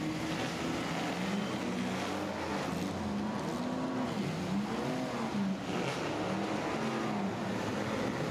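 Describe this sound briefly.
Historic racing car engines idling and being blipped again and again, the revs rising and falling in quick swoops, as a car pulls away.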